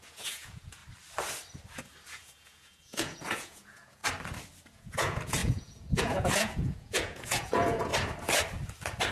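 Steel trowel scraping and scooping wet cement mortar in a metal pan, mixed with lumps of mortar slapped and pressed onto a brick wall. Irregular scrapes and slaps, with a quiet gap of about two seconds before they pick up and come thick and fast.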